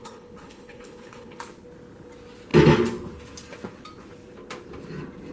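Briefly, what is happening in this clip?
Aluminium foil crinkling loudly in several bursts as it is peeled off and crumpled away from a pot. Before it come a few separate knocks and clicks of the pot being handled.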